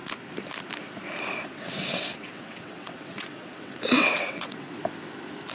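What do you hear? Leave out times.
Magnetic Valk 3 Power M speedcube being turned quickly by hand during a solve: irregular sharp clicks and clacks of the layers snapping into place.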